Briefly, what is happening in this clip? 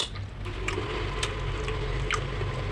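A person chewing and crunching fried fish eaten by hand, with scattered sharp clicks and crackles as the crisp skin and small bones are bitten and picked apart.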